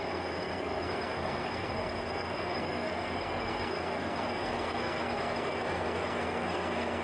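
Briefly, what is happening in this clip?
Slow-moving GO Transit bilevel commuter train running through the switches and curves into the station, its wheels squealing with a steady high screech over a low rumble.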